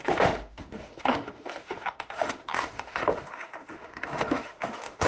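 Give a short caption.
A cardboard pizza box being handled and opened: scattered knocks, scrapes and crinkling of cardboard and paper.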